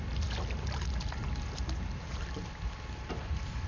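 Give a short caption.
Steady low rumble aboard a fishing boat with water lapping at the hull, broken by scattered short clicks and splashes as a hooked jack mackerel is brought to the surface.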